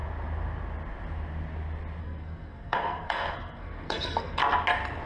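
A blade being driven down into a section of moso bamboo to split it lengthwise: about six sharp knocks and cracks in the second half, the first two a moment apart and the rest close together.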